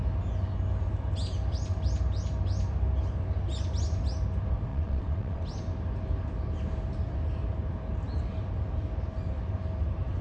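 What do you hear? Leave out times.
Small birds chirping in short, scattered high calls.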